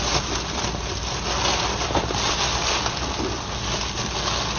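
Thin plastic oven bags crinkling and rustling continuously as they are handled, a second bag being pulled over a full one.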